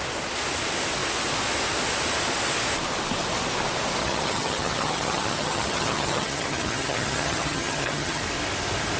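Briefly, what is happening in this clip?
Mountain valley stream rushing over rocks: a steady, dense water noise that jumps in tone and level several times.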